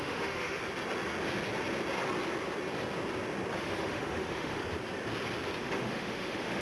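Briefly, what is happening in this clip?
Freight cars (tank cars, boxcars and covered hoppers) rolling past close by: a steady rumble and clatter of steel wheels on rail.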